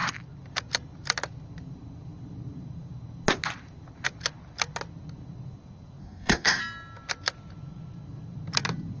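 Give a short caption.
Unsuppressed .22 LR bolt-action rifle firing subsonic 40-grain ammunition.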